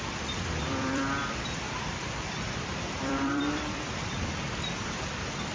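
Banded bullfrogs calling during steady rain: short, low calls about half a second long, two of them, about one and three and a half seconds in, over an even hiss of rain.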